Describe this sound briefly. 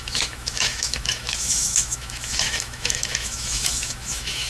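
Tape roller laying adhesive on the back of a cardstock mat in several short, scratchy strokes, with clicks and taps of the paper being handled and pressed down.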